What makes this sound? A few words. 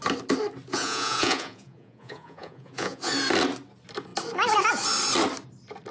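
impact driver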